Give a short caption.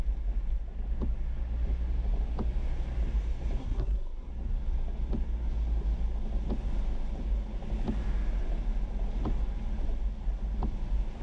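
Inside a car driving through heavy rain: a steady low rumble of the car on the wet road, with many irregular taps of rain striking the windshield and roof.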